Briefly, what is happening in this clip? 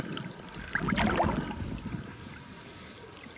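River water splashing as a hooked fish thrashes at the surface while it is drawn in on a fly line, in irregular splashes with no steady rhythm.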